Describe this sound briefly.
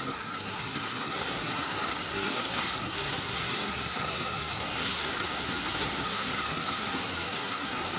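Heavy rain hitting a car's roof and windshield, heard from inside the moving car as a steady hiss, with the engine humming and tyres running through water on the flooded road.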